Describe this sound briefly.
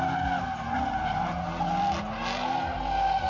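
Two drift cars in a tandem slide: a sustained, steady high-pitched tyre squeal over engines revving up and down as the drivers work the throttle.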